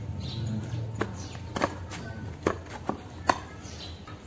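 Dry coconut husk being torn apart by hand: a handful of sharp snaps and cracks, about six over two seconds, the last one the loudest, as fibrous pieces of husk are pulled away from the nut.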